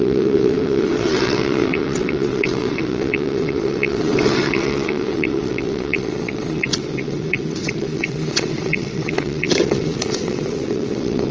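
Car turn signal ticking evenly, about three ticks a second, over the steady rumble of the moving car on the road, with a few sharper clicks near the end as the turn is made.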